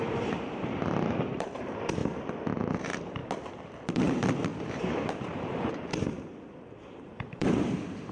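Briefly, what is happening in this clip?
60-gram consumer canister shells firing and bursting in the air: a string of sharp bangs and pops, irregularly spaced, over a continuous noisy wash.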